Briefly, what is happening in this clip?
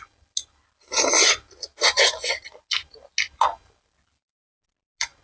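Close-miked chewing of boneless chicken feet: sharp mouth clicks and short wet, crunchy bites in irregular bursts, with silent gaps between.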